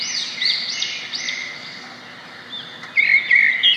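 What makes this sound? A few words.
bird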